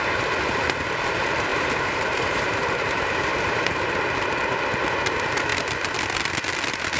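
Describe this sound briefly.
Black Cat Neon Lights 500-gram fan fountain firework burning.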